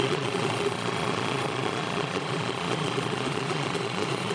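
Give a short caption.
Yamaha Wave Raider 700's two-stroke 700 cc twin engine idling steadily.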